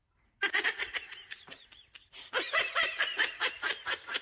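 A short swooping tone that falls and rises again, then high-pitched laughter in rapid bursts from about half a second in, growing louder about two and a half seconds in.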